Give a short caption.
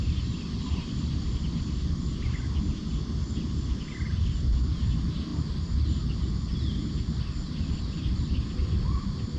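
Steady high-pitched insect chorus of crickets over a fluctuating low rumble of wind on the microphone.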